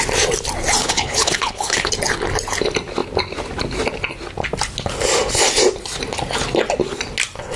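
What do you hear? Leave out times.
Close-miked eating of strawberry desserts such as an ice-cream bar and fresh strawberries: biting and chewing, with many sharp clicks and wet mouth sounds that come thicker in a few stretches.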